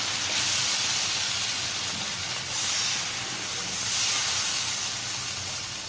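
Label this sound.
batter sizzling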